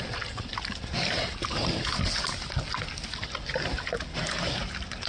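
Pigs eating grain feed off the ground: many short, irregular chewing smacks and snuffles, with a couple of louder low grunts about halfway through.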